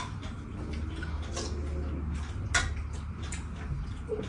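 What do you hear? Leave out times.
Spoons clinking and scraping against bowls as people eat, with a few sharp separate clinks spread through, over a faint steady low hum.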